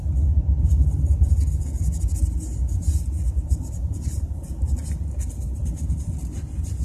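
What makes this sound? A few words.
rubbing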